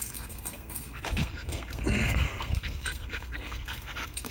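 Dogs playing over a toy, scuffling, with many short clicks and a louder noisy burst about two seconds in.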